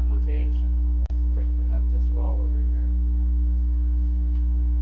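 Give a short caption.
Loud, steady electrical mains hum, a low buzz with fainter overtones above it, with a faint voice murmuring now and then.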